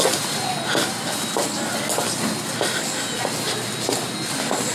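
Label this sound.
footsteps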